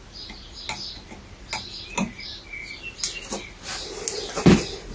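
Scattered light clicks and taps of small metal parts, clutch components and bolts, being handled on a workbench, with one louder knock near the end. Faint bird chirps in the background.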